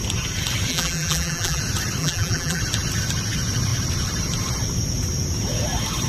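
Steady high-pitched drone of insects over a low background rumble, with faint ticks and a short rising call about five and a half seconds in.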